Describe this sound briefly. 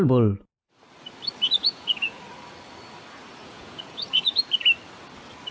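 Bulbul singing.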